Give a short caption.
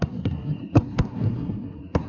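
Fireworks display: rapid volleys of aerial shell bursts with crackling, separated by short lulls, with repeated high whistles that fall in pitch.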